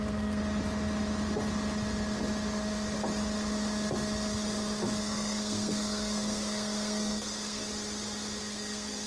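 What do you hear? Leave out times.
A steady low hum with a light hiss and faint, irregular clicks.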